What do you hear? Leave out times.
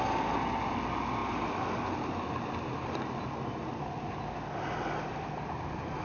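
Low, steady drone of the DC-3's twin radial piston engines running at low power on the runway.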